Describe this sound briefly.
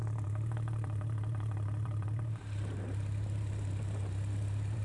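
TechArt Cayman GT Sport's 3.8-litre flat-six idling loudly through its TechArt exhaust with a steady, deep note.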